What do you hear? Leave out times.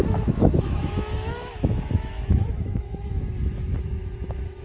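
Gusty wind buffeting the microphone over the steady whine of a DJI Mavic Mini's propellers as the drone hovers low and moves off a few metres.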